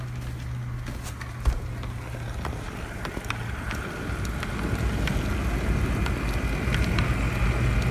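HO-scale brass model of an SBB Ce6/8 II 'Crocodile' electric locomotive running on its track: a steady motor hum and gear whine that grow louder as it draws near, with small clicks from the wheels on the rails. A single sharp knock about two seconds in.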